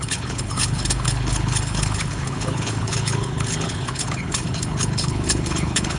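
A cart horse's hooves clip-clopping on a paved road as it pulls the cart, over a steady low rumble.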